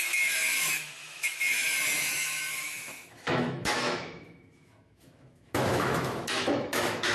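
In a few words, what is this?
cordless drill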